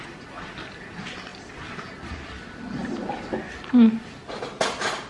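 Mouth sounds of someone eating juicy ripe mango straight from the hand: wet smacking and sucking, with a short hum about three and a half seconds in and a cluster of sharp smacks about a second later.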